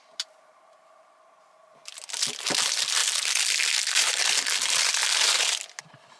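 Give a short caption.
Knocks and short scrapes as a daikon radish is handled and peeled with a knife on a wooden board.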